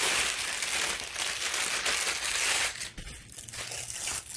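Plastic packaging crinkling and rustling as it is opened and a folded latex mask is pulled out. It comes in loud bursts near the start and again about two and a half seconds in, then goes quieter.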